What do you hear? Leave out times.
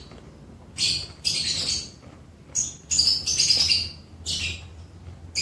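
Small birds chirping faintly in a string of short high chirps, sometimes two or three in quick succession, over a low steady hum.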